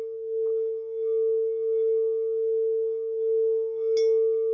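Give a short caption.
Frosted crystal singing bowl tuned to A, sung by circling a wooden wand around its rim: one steady, pure tone that swells and dips slightly with each pass of the wand.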